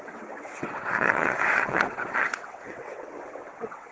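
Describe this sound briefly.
Water rushing and splashing along the hull of a 14 ft trailer sailer under sail, with wind.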